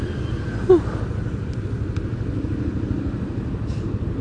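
Street traffic at a city intersection: a steady low rumble of motorcycle and car engines idling and moving, heard from a scooter waiting at the light. A short, sharp pitched blip cuts through about a second in.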